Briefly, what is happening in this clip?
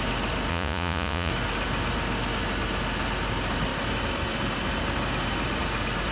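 Scania R124 truck's 12-litre six-cylinder diesel running steadily at idle.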